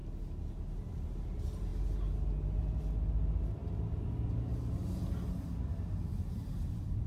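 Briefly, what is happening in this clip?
Car's engine and road noise heard from inside the cabin: a steady low rumble.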